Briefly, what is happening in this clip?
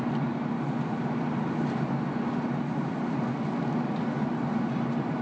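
Boeing 737-800 cabin noise beside its CFM56-7B turbofan engine in the climb: a steady rush of engine and airflow with a constant low drone under it.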